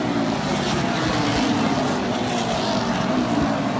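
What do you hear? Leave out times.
A pack of super late model stock cars racing on a short oval, their V8 engines at full throttle. Cars pass one after another in falling-pitch sweeps.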